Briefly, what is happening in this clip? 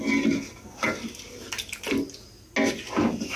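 Wooden spatula stirring chicken pieces in gravy in a metal pot: irregular soft knocks and scrapes against the pot, about six of them.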